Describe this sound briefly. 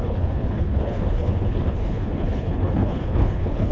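Vintage tram running on street rails: a steady low rumble of wheels and motors.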